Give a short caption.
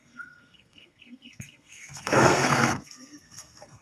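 Embroidery thread pulled through cloth stretched on a hoop.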